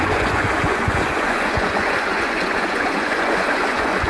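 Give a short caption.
Shallow stream running over a rocky bed: a steady rush of flowing water. A few brief low bumps sound through it.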